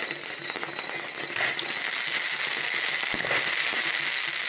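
Aerial fireworks display bursting overhead: a dense, continuous crackle with many sharp bangs scattered through it.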